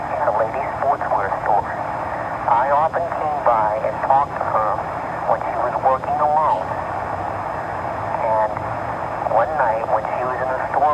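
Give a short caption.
Tape-recorded telephone call: a man's voice speaking, thin and narrow-sounding as over a phone line, over a steady hiss.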